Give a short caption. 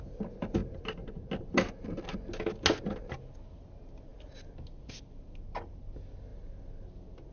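Metallic clinks and knocks as a stand mixer's metal dough hook is handled and fitted onto the mixer head over its stainless steel bowl.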